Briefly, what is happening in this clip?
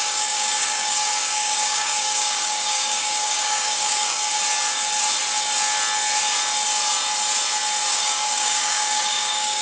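Table saw blade cutting into a log held in a TC 300 tenon cutter, shaping a square-shoulder tenon: a steady sawing of wood with a thin steady whine.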